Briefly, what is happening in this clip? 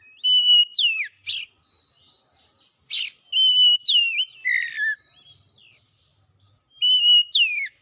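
Oriental magpie-robin singing.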